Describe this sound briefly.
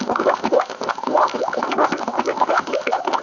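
Water bubbling.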